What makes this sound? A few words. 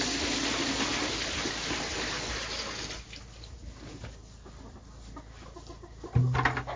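pouring water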